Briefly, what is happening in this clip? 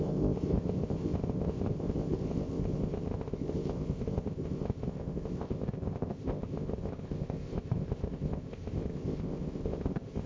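Yamaha outboard motor on a speedboat running steadily at speed, a constant drone, mixed with the rush of the wake and wind buffeting the microphone.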